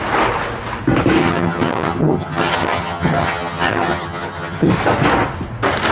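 Plastic wrapping around a laptop rustling and crinkling as it is handled and its foam packing end caps are pulled off, with a few soft knocks. The rustle gets busier near the end.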